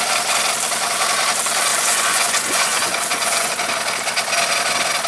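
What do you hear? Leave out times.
BMW 318 four-cylinder engine running while a garden hose pours water into its open oil filler, the water splashing in a steady dense hiss over the engine's sound; the water is churning with the oil into a frothy emulsion.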